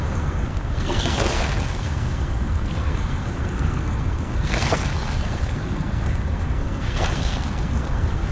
Wake builds as tanker passes, New Orleans, Louisiana - Building Wake
CA-14(quasi binaural) > Tascam DR100 MK2